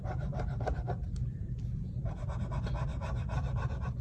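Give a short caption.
Scratchy back-and-forth strokes of colouring on paper, over a low steady hum.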